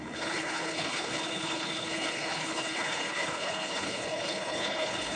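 Farm sprayer's engine running steadily in the field, with a constant mechanical whine over it; a louder hiss joins about half a second in.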